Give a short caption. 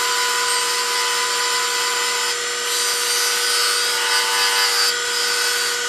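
Turning chisel cutting a small spindle on a running wood lathe, a hissing, rasping cut that starts and stops in short strokes.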